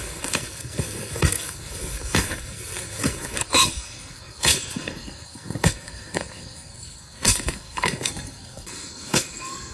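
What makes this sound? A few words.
hand tool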